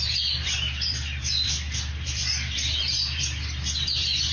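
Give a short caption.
Young ducks peeping: many short, high-pitched calls repeated continuously, over a steady low hum.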